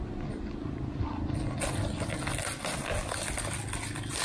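Plastic packaging being handled and pulled at: scattered crinkles and clicks from about two seconds in, the loudest near the end, over a steady low hum.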